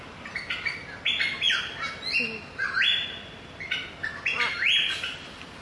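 Blue-and-gold macaw calling: a string of about six loud squawks, starting about half a second in and stopping shortly before the end.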